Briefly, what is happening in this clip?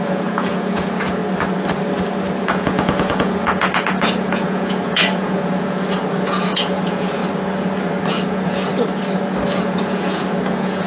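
Chef's knife chopping leafy green herbs on a plastic cutting board: scattered taps.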